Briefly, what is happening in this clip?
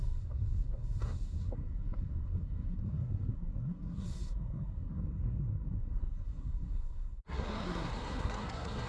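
Low road and engine rumble inside the cabin of a DS 4 E-Tense 225 plug-in hybrid on the move.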